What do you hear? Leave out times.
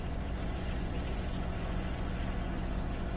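Farm tractor engine running steadily at close range.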